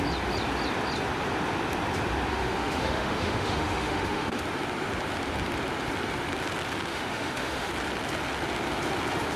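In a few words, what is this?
rushing water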